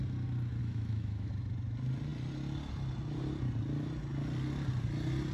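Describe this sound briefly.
A 200 cc quad bike (ATV) engine running as it is ridden around a dirt track, its pitch rising and falling with the throttle.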